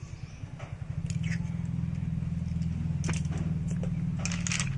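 A few short, sharp clicks of snail shells knocking against each other and the plastic basket as they are handled, over a steady low hum that sets in about a second in.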